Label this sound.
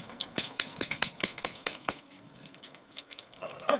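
wrench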